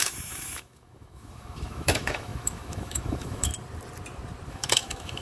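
A cordless power tool spins out one of the range sensor's small bolts in a short burst just after the start. Then come scattered metallic clicks and clinks as the loose bolts and the plastic range sensor are handled on the aluminium transmission case, over a low background rumble.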